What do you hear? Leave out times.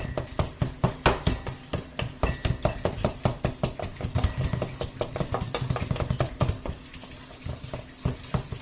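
A kitchen utensil clacking and scraping against a mixing bowl as ground turkey meatloaf mix is stirred and scraped from the bowl's sides, in rapid repeated knocks.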